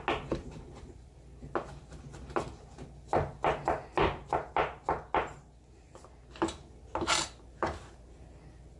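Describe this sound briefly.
Chef's knife dicing mushroom stems on a plastic cutting board: quick runs of sharp knocks as the blade strikes the board.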